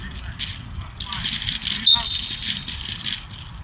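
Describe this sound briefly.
A short referee's whistle blast.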